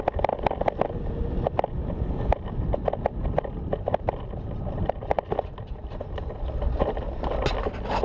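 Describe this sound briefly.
Riding noise of a chain-drive electric scooter on concrete: wind buffeting the microphone and tyre rumble, with frequent rattles and clicks over bumps.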